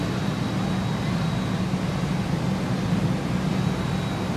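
Steady hum and air rush of an Airbus A320's cabin ventilation while parked at the gate, with a faint high whine above it.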